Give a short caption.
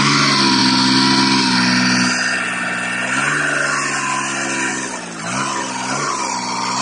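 Sonalika DI 35 tractor's diesel engine running under load, hauling a loaded trolley.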